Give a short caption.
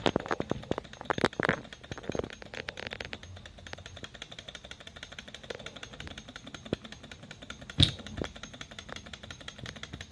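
Small Stirling-engine tank model running: its two-cylinder metal engine, linkage and gearing make a rapid, steady ticking clatter in the acrylic chassis, with a few louder knocks along the way.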